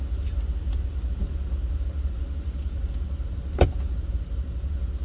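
Low, steady rumble of a car idling, heard inside the cabin, with a single sharp click a little under three and a half seconds in.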